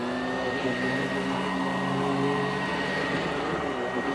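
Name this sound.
vacuum cleaner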